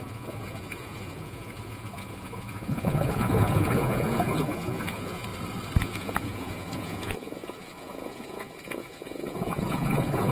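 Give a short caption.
Scuba diver breathing through a regulator, heard through an underwater camera housing: exhaled bubbles gurgle past in short bursts.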